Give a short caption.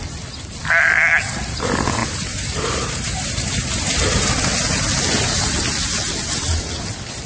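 Sheep bleating, about four separate calls.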